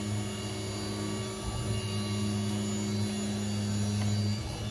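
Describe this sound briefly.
Grizzly G0704 CNC mill running a job under flood coolant.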